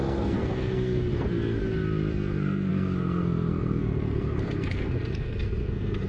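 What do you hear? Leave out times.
Gas dirt bike engine under way, its pitch climbing and dropping back several times as the rider opens and eases the throttle.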